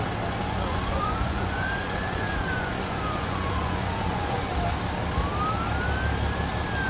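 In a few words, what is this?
siren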